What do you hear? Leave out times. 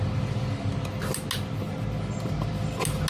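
Transformer soldering gun humming steadily with a low electrical buzz.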